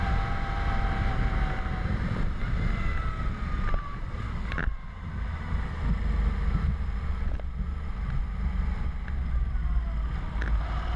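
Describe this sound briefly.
Wind buffeting the microphone of a GoPro on a moving bike, a heavy steady rumble, with engine tones that hold steady for a while and rise and fall at times, and a few sharp knocks.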